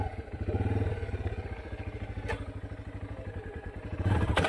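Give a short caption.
Yamaha dirt bike engine running at low speed with throttle blips as it works over a log.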